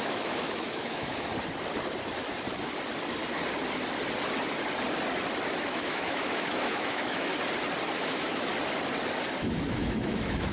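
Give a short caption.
Torrential thunderstorm rain pouring down steadily as an even hiss.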